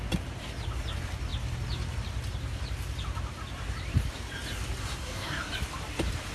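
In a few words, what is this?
digging bar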